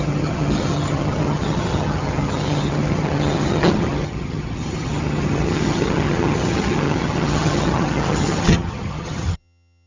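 A 50 W CO2 laser engraving machine running: a steady low machine hum with a high hiss that pulses on and off in a regular rhythm as the laser head works back and forth engraving. There is a short knock near the middle and a louder one near the end.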